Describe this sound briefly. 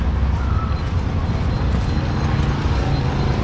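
Busy street-market ambience.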